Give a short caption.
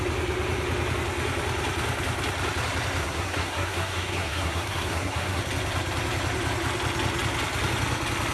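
Hyosung Aquila GV250's air-cooled 250 cc V-twin idling steadily after a cold start.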